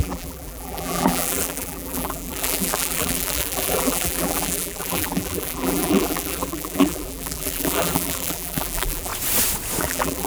This night, we slept with the horses, on a very thick carpet of hay. On the morning, horses are near us. Your bed is very very very enviable !! So we gave the hay to the happy horses, they made a very big breakfast ! At 7 on the morning, the bell of Vatteville-La-Rue rings.
Vatteville-la-Rue, France, July 2016